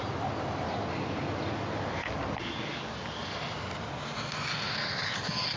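Morakniv 106 sloyd knife slicing thin shavings from an alder spatula handle: single sharp cutting clicks near the start and about two and two and a half seconds in, then a quick cluster of clicks with a brief rasping cut over the last two seconds.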